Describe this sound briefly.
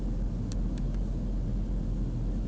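Steady low rumble of a jet airliner's cabin in flight: engine and airflow noise heard from inside the fuselage, with a few faint clicks.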